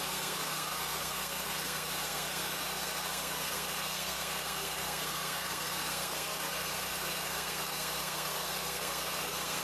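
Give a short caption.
Lucas swingblade sawmill running steadily, its petrol engine driving the circular blade as the carriage is pushed slowly through a log, sawing a cant. The sound stays even, with no change in pitch or level.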